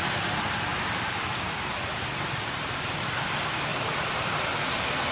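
Steady outdoor background hiss, with faint short high chirps repeating about every half second to second.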